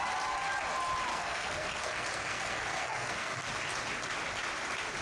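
Audience in the bleachers applauding steadily, with a voice calling out a held cheer over the clapping in the first second or so.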